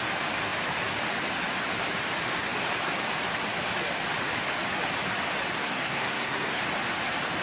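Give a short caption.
Small waterfall pouring over rock ledges into a shallow pool: a steady rush of falling water.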